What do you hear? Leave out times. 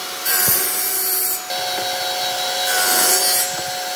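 Table saw running with a steady whine from its spinning blade, making a dozen or so short cuts one after another as angled V-notches are cut into an old railway-sleeper timber; each pass is a brief burst of noise over the whine.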